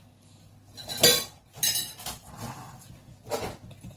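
Kitchen utensils and dishes clinking during baking: a few sharp, ringing clinks, about a second in, around two seconds and again near three and a half seconds.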